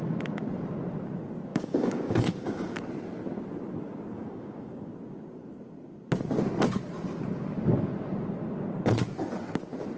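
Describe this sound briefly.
Aerial firework display shells bursting overhead, heard close up from the firing site.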